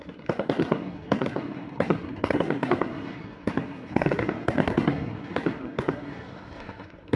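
Aerial firework shells bursting, repeated sharp bangs coming in quick clusters about every second, with an echoing wash between them.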